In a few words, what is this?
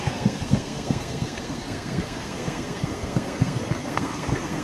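cattle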